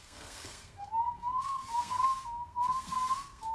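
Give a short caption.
A person whistling a tune in short phrases, with breathy air noise on each phrase.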